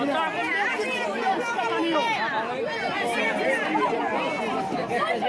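Many voices talking over one another at once: dense crowd chatter with no single voice standing out.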